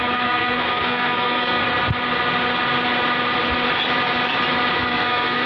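Steady droning hum made of many unchanging tones, with a few short knocks: one at the start and a sharper one about one and a half seconds in.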